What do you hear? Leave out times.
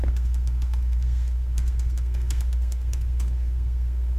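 Typing on a computer keyboard.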